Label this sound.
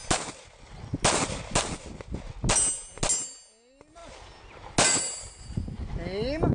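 gunshot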